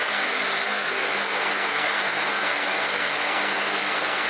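LG CordZero cordless stick vacuum running on turbo, its powered floor nozzle going over carpet: a steady high-pitched motor whine over the rush of suction air.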